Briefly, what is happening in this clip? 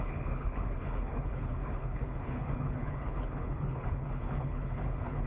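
Steady engine and road noise inside a moving car's cabin, picked up by a dashcam.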